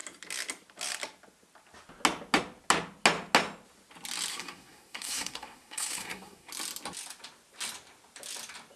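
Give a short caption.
Ratchet wrench clicking as it turns the bolts of a Land Rover front axle swivel housing, in several runs of quick clicks with short pauses between.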